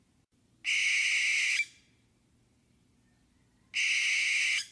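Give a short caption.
Barn owl screeching.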